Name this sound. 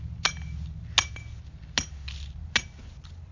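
baseball bat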